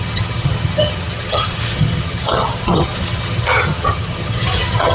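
Badminton rally: rackets striking the shuttlecock, a series of about seven sharp clicks at an uneven pace, roughly half a second to a second apart.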